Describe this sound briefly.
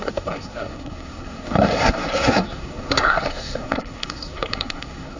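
A young man's voice in short unintelligible stretches, talking or humming, in three spells, with clicks and rustles from the handheld camera being knocked about.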